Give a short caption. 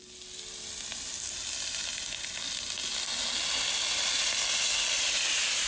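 Peppers and onions sizzling on a hot cast iron griddle.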